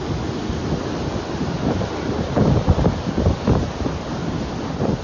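Violent derecho winds buffeting the microphone with heavy, driving rain, in a steady roar that gusts harder in the middle.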